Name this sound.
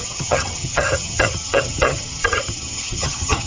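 frying pan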